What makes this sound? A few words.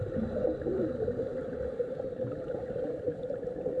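scuba bubbles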